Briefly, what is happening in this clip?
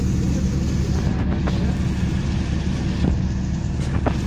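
City bus engine idling at a stop.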